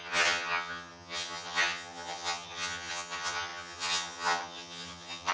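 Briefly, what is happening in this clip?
Metal parts of a reloading press and its dies being handled as a fitting is taken out.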